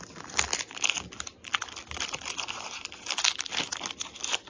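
Crinkly plastic snack-cake wrapper rustling and tearing in irregular crackles as fingers pick and pull at it, struggling to get it open.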